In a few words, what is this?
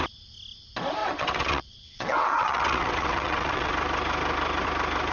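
tractor engine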